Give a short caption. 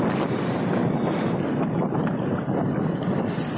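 Steady rush of wind and engine noise from a Suzuki GS150R motorcycle riding through traffic. Vehicle horns toot several times, in short blasts.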